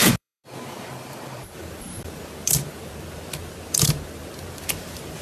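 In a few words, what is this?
slime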